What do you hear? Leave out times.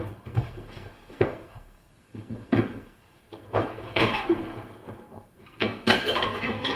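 A dishwasher being unloaded.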